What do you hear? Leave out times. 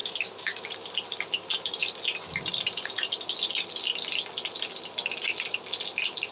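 Batter-coated onion flower stalks deep-frying in hot cooking oil in a kadai: a sizzle of fine crackles.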